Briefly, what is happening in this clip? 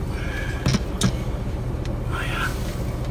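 Steady low rumble and hum of a vehicle's engine running, heard from inside the vehicle.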